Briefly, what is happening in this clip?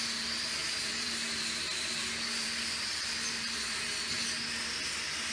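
Steady hiss.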